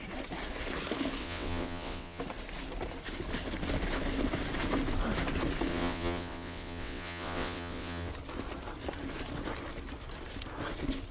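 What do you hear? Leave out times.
Mountain bike riding a rough technical trail covered in leaves: tyres crunching over leaves, roots and rocks with a constant irregular clatter of the bike over bumps, getting louder and quieter as the terrain changes.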